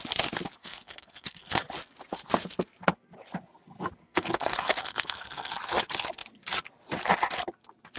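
Plastic shrink wrap crinkling and tearing as it is stripped off a Panini Contenders hockey card box. After a short lull about halfway, the cardboard lid is opened and the foil card packs rustle as they are pulled out.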